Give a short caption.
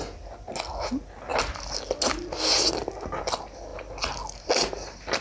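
Close-up chewing and biting sounds of someone eating rice and curry by hand, with crunchy bites and a run of sharp irregular mouth clicks.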